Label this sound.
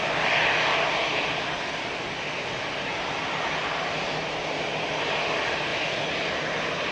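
jet engine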